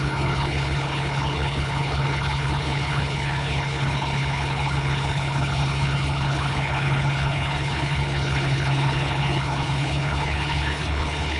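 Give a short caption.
Kubota DC70 combine harvester's diesel engine running steadily under load as the tracked machine climbs out of a muddy paddy up a bank.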